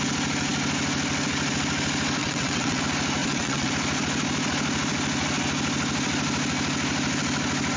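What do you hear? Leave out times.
Sawmill log band saw running with a steady, loud motor hum.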